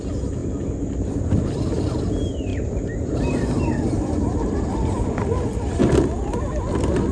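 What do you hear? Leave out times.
Scale RC crawler truck driving over a dirt trail: its small electric motor and geared drivetrain whine while the tyres grind over dirt and leaves.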